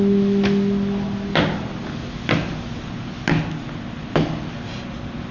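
Solo alto saxophone holding a low note that stops about one and a half seconds in. Four sharp pops follow, about a second apart.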